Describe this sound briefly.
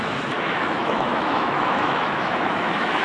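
Steady city road traffic noise, the mixed hum of many cars and buses.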